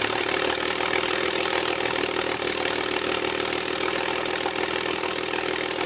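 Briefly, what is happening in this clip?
The Packard Merlin V-12 of a P-51C Mustang starting.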